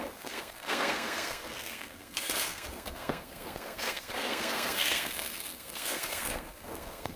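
A soapy sponge squeezed again and again in thick lavender shampoo suds: wet squelching and foam crackle in several swells about a second long each.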